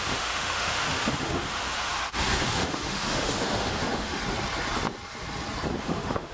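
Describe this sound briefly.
Small engine running steadily, a low even hum under a noisy wash, with several sudden breaks in the sound.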